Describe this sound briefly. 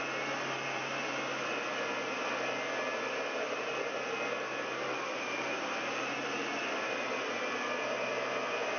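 Electrolux Silverado (model 1505) canister vacuum cleaner running steadily, a continuous rushing hiss with a wavering high whine, as its nozzle is pushed back and forth over carpet.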